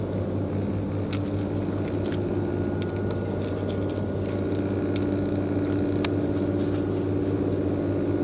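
Steady low mechanical hum, with a handful of faint, sharp clicks scattered through it from a cat chewing food out of a dish.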